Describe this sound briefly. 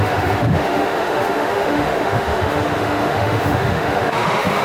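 A steady fan-like rushing runs throughout, with soft, irregular low knocks and mouth sounds from someone eating by hand and chewing.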